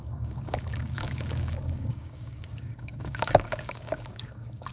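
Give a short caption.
Hands sloshing water in a plastic tub and crumbling chunks of dry mud into it: irregular splashes and trickles as pieces and dirt drop into the water.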